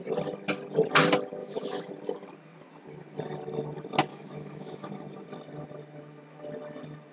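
Open-air ambience with a steady low hum, broken by a cluster of sharp knocks about half a second in and one more about four seconds in.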